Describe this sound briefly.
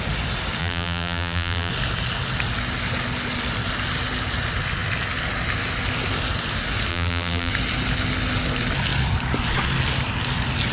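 Steady wash of wind and splashing water from a spray fountain in a pond, with a faint low hum underneath.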